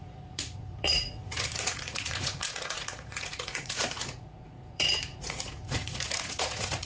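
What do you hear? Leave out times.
A chocolate bar's wrapper crinkling and tearing as it is unwrapped, in stops and starts, with a few sharp clicks.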